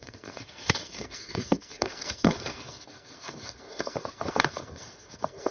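Folded paper leaflet being unfolded and handled: irregular crinkling and rustling of paper with a few sharper taps.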